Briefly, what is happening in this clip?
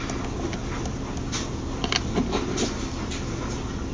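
Scattered small clicks and taps of hard plastic parts as new plastic agitator dogs ("frog legs") are handled and fitted onto a washing machine's plastic agitator cam.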